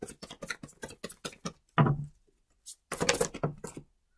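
Tarot cards being shuffled by hand in quick even flicks, about seven a second, then a single thump about two seconds in and another brief burst of card noise about three seconds in as a card is drawn and laid down.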